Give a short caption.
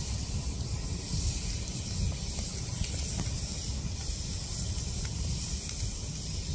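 Wood fire burning in a metal fire pit: a steady hiss and low rumble of the flames, with a few sharp crackles.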